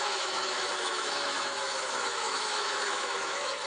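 Stock-car engines of a racing pack running at speed: a steady, dense engine noise with faint pitch glides.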